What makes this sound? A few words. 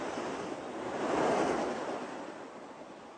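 commuter train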